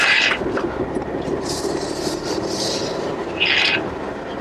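Steady road and engine noise inside the cabin of an Ineos Grenadier on the move. Two short higher-pitched sounds stand out, one just after the start and one about three and a half seconds in.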